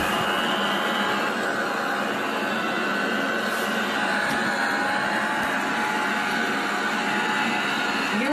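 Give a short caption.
Ultenic D5s Pro robot vacuum cleaner running on carpet: a steady motor and suction hum with a thin whine.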